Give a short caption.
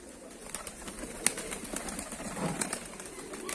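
A flock of domestic fighting pigeons cooing continuously while pecking at grape seeds on concrete, with many small pecking clicks.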